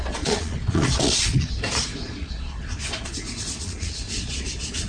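A few soft taps as a small ink pad is dabbed onto a rubber stamp, then a light paper rustle as a strip of card stock is handled against the stamp.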